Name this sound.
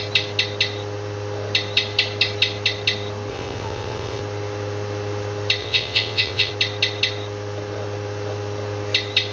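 gecko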